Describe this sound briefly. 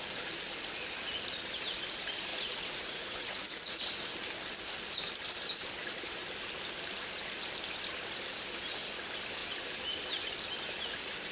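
Steady rushing of a running stream.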